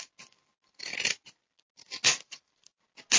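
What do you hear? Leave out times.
Scissors cutting through folded saree cloth, trimming the bottom edge straight.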